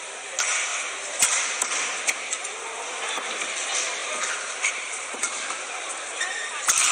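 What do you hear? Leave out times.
Badminton play in a crowded hall.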